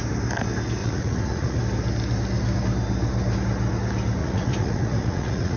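1993 Nissan 300ZX's V6 engine idling with a steady low hum. A single sharp click comes just under half a second in.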